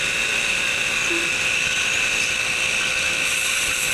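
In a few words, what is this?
RC truck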